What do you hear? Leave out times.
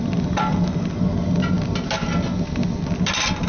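A drink is poured from a bottle into a small glass cup.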